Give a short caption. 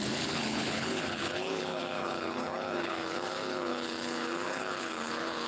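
Lifted mud trucks' engines revving hard as they push through deep mud, the pitch surging up and down over and over as the throttle is pumped.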